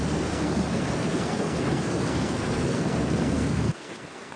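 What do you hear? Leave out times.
Wind buffeting the microphone over the steady low hum of a boat's engine.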